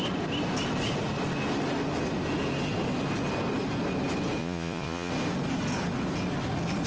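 New LRT-1 light rail train moving slowly along the station track: a loud, steady low rumble with a faint high whine for the first few seconds and a few sharp clicks.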